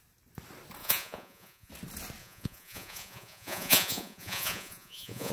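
Footsteps crunching through loose paper, cardboard and debris on a littered floor: irregular crunches and crackles, the loudest about a second in and again about four seconds in.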